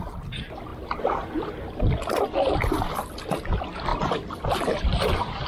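Paddling a small wooden canoe: a hand paddle dipping and pulling through the water in irregular splashy strokes, with water sloshing against the hull, busier from about one and a half seconds in.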